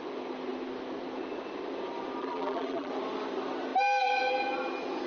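Steady rumble and low hum of a locomotive standing at a covered platform, then about four seconds in the EF65 electric locomotive sounds its whistle once: a sudden, loud, high tone that lasts about a second and fades away.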